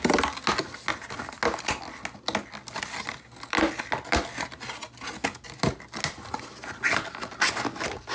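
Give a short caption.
Plastic shrink wrap on a trading card box tearing and crinkling, with cardboard rustling as the box is opened and its card packs handled.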